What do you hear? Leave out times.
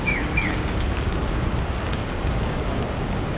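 Steady rain falling.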